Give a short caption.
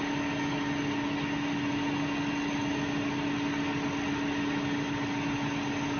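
Truck-mounted hydraulic mobile crane's diesel engine running steadily, a constant even hum that does not change.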